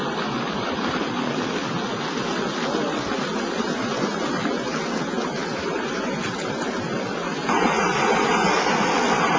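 Rushing water: a steady, even roar of flowing water. It jumps louder about seven seconds in.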